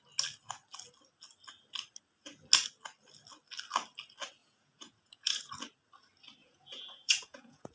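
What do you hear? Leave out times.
Close-miked eating sounds.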